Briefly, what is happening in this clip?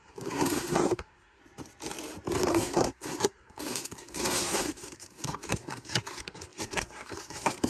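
Packaging being cut and torn open with scissors.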